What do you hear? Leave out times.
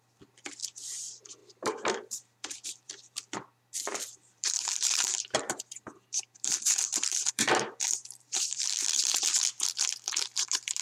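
Foil wrapper of a Panini Titanium hockey card pack crinkling and crackling as it is snipped open with scissors, with cards handled.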